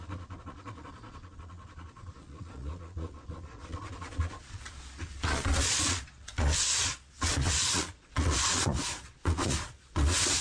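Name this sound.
broom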